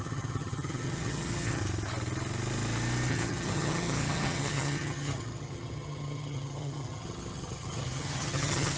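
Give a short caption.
Honda Big Red 4x2 quad bike's engine running as the bike approaches.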